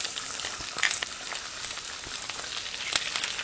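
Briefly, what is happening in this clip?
Butter sizzling as it melts in a hot skillet.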